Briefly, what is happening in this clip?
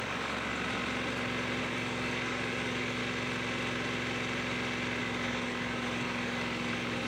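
Triumph T120 motorcycle engine running at a steady pitch.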